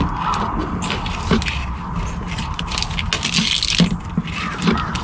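Hands working black corrugated plastic wire loom and wiring: scattered plastic crinkling and rustling with irregular small clicks, the sharpest clicks a little past halfway.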